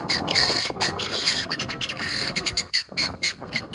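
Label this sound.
guineafowl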